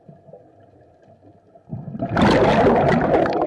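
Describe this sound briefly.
Scuba diver breathing underwater through a regulator.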